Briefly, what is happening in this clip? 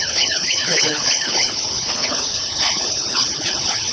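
Indistinct voices and a few sharp knocks from people handling and carrying a large LEGO model, over a steady high hiss.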